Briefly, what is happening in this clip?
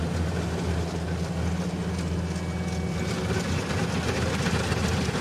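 Skid-steer loader's engine running under load while its cold planer attachment grinds asphalt along a gutter edge.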